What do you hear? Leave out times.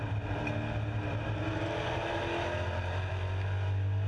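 Street Stock race car's engine heard from inside the cockpit, running hard with its pitch rising and falling over and over as the throttle is opened and lifted.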